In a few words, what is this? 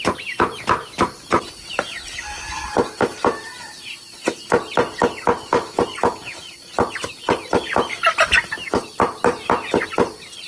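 knife chopping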